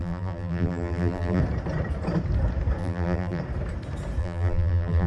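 A cart pulled by a team of sled dogs rolling over a dirt and gravel trail: a steady, loud rumble of wheels with irregular rattles and knocks, and wind on the microphone.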